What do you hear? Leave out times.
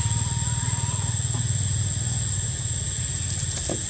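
A steady, high-pitched drone of forest insects.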